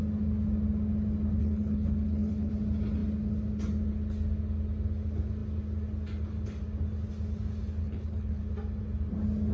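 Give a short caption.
A steady low hum runs under everything.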